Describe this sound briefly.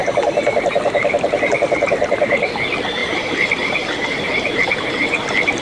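Frogs croaking.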